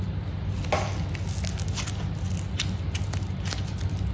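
Orange slime mixed with foam clay being squeezed and kneaded by hand, giving scattered small sticky clicks and crackles, over a steady low hum.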